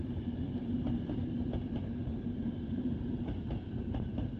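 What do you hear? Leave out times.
Locomotive-hauled passenger coaches rolling past on the adjacent track: a steady rumble with a constant hum, broken by irregular sharp clicks of wheels over rail joints.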